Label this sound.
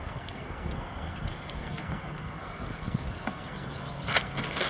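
bird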